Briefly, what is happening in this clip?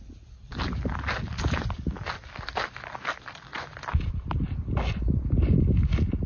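Footsteps of someone walking along a path, a run of irregular soft crunching steps.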